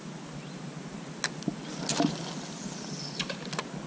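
Spinning rod and reel handled in a cast: a sharp click, then a louder brief swish and rattle, then a few quick clicks from the reel near the end.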